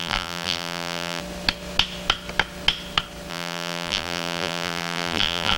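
Knife blade chopping into a wooden stick: sharp knocks in runs of about three a second, each with a brief metallic ring.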